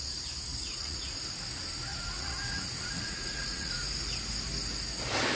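Insects chirring in a steady high drone, with a few faint bird chirps. Near the end the drone cuts off and a louder, even hiss of room noise takes over.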